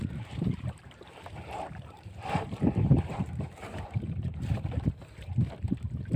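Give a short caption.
Wind rumbling on the microphone over water splashing and sloshing around a fishing net being scooped out at a boat's side, with scattered irregular knocks.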